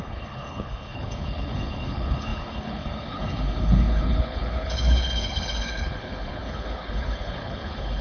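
Vossloh low-floor tram running on street track, with a steady motor whine over the rumble of wheels on rail. About five seconds in there is a brief high ringing sound lasting about a second.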